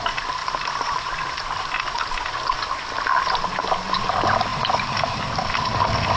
Underwater microphone in lake Baltys
Utenos apskritis, Lietuva, 7 May 2022